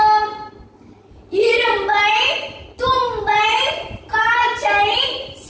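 A young girl singing solo and unaccompanied, in phrases with long held notes. She breaks off for under a second about half a second in, then carries on.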